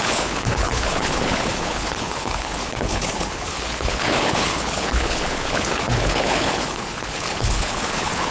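Steady rain falling, with many drops hitting close by as sharp ticks; the rain swells louder briefly a few times.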